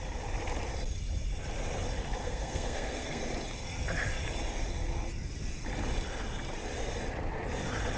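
Mountain bike descending a dirt downhill trail at full speed: a steady rush of wind buffeting the camera microphone, mixed with tyres running over dirt and the bike rattling over the bumps.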